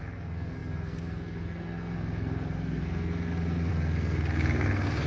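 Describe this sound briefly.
A motor vehicle's engine running steadily in the street.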